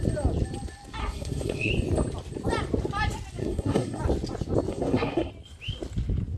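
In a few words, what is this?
goat herd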